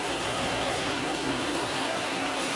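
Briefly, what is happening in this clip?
Square-pad orbital floor sander with an attached dust-collection vacuum running steadily while screening an oak hardwood floor: a loud, even hum with one strong steady tone under the hiss of abrasive and suction.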